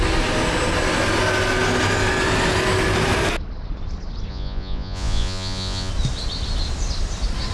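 A loud rumbling drone that swells for about four seconds and then cuts off abruptly, followed by quiet woodland ambience with faint, rapid high bird chirps.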